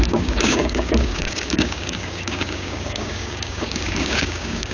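Irregular dry clicks and crackles close to the microphone, thickest in the first two seconds and fainter after, over a low steady hum.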